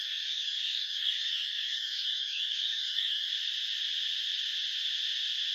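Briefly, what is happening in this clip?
Steady, unbroken high insect drone, a dense chorus buzzing without pause.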